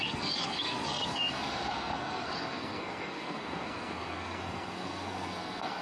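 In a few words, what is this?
songbird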